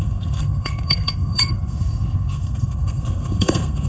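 Four light clinks with a brief ringing tone, in quick succession between about a half and one and a half seconds in, the last the loudest, then a single softer knock near the end, over a steady low rumble.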